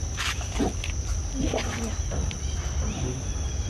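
Steady high-pitched insect drone from crickets or cicadas, with a brief rustle about half a second in and a few faint, short calls or voices scattered through.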